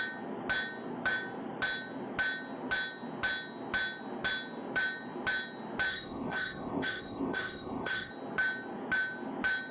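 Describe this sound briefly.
Hand hammer striking a red-hot katana blade on a steel anvil, forging the blade's bevels.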